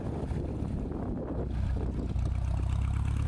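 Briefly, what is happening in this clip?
Single-engine light aircraft's piston engine and propeller running, a steady low drone that comes up to full power for the takeoff run on a grass strip.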